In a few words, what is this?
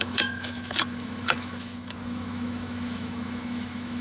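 air rifle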